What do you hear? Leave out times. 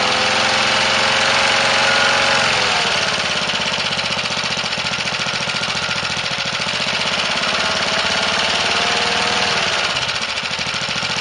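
Cordless drill spun in a few short bursts on the lawnmower engine's top to crank it.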